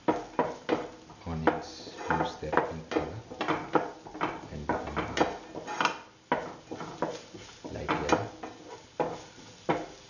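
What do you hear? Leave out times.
A spatula stirring and scraping sliced onions, ginger and garlic as they fry in oil in a pan, in quick repeated strokes over a low sizzle.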